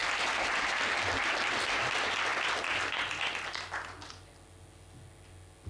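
Audience applauding, fading out about four seconds in.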